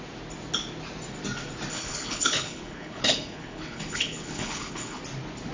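Eating at a table: forks and knives scraping and clicking on plates, with chewing and mouth sounds. The clicks and short squeaky sounds come in a busy cluster, loudest about one and a half to two and a half seconds in.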